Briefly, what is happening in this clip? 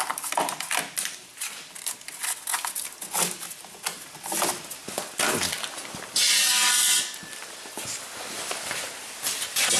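Scattered knocks, clicks and clatter of tools and a metal straightedge being handled against a snowmobile's skis and track on a concrete floor.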